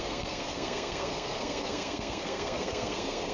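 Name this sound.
rain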